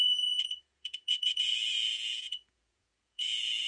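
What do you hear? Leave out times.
Piezo buzzer on a Velleman MK120 infrared light-barrier receiver board sounding its alarm, the sign that the receiver has lost the infrared beam.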